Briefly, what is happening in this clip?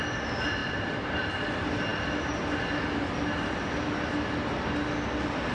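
Amtrak Acela Express trainset pulling in alongside the platform and slowing toward a stop, its cars passing close by. Steady high whining tones sit over the continuous noise of the wheels on the rails.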